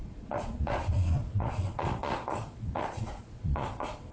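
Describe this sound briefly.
Chalk writing on a small blackboard: a run of short scratchy strokes with brief pauses between letters.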